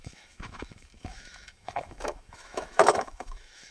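Irregular metallic clinks and rattles of hand tools, such as a ratchet and socket, being handled, with the loudest clatter about three seconds in.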